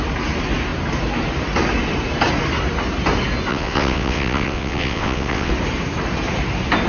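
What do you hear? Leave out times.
An R62A subway train rolls past on elevated track with a steady rumble.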